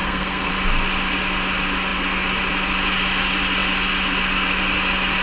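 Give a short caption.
Steady hiss with a low hum underneath.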